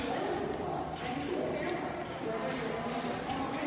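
Indistinct chatter of other shoppers' voices over the steady background noise of a large store.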